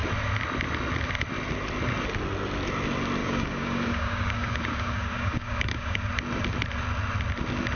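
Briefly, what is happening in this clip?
Motorcycle riding at steady highway speed: an engine drone under heavy wind and road noise on the mounted camera.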